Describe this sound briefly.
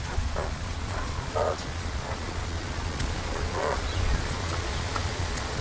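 Magpies giving about ten short, scattered calls, over steady low background noise.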